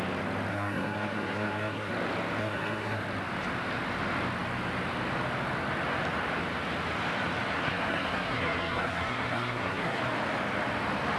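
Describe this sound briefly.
Steady engine and road noise of a moving vehicle, heard from inside it.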